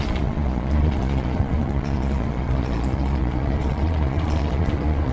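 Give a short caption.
Scania K94UB bus heard from inside the cabin while under way: its rear-mounted 9-litre Scania DC9 turbo diesel runs with a strong low drone, and a whine rises in pitch as the bus gathers speed.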